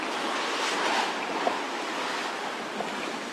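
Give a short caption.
Water rushing and splashing along a sailboat's hull as it moves through choppy waves, with wind blowing on the microphone.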